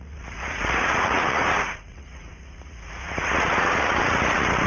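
Air leak in an aircraft pneumatic duct heard through an Ultraprobe ultrasonic detector tuned to about 40 kHz: a rushing hiss that swells up and fades away twice, each time for about one and a half seconds.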